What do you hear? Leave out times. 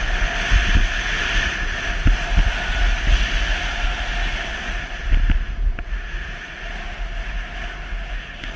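Wind rushing and buffeting over a helmet-mounted camera's microphone during a fast ski descent, with the skis hissing over groomed snow.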